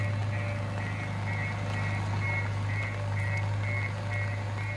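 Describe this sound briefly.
JCB 3DX backhoe loader reversing.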